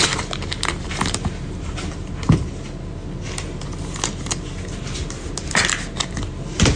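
Light plastic rustling and clicking as trading cards are handled and slid into clear plastic sleeves and a rigid card holder, with a few sharper clicks, the loudest about six seconds in.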